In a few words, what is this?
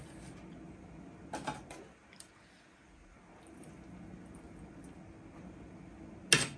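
cutlery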